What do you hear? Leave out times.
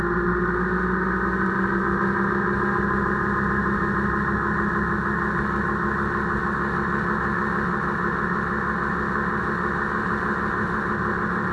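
Motorcycle engine running at road speed, with wind rushing over the microphone.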